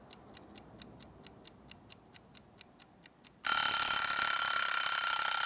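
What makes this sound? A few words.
alarm clock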